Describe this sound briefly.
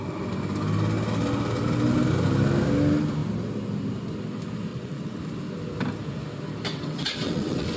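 Flat rice noodles sizzling in a steel wok while a long metal spatula stirs and tosses them, scraping and clanking against the pan.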